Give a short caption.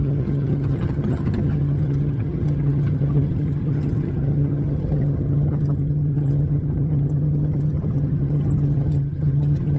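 Tracked excavator's diesel engine running under load, heard from inside the cab as the machine swings and travels on its tracks.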